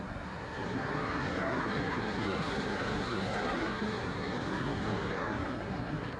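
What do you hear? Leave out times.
Wind rushing over the microphone of a camera riding on the nose of a radio-controlled model airplane in flight.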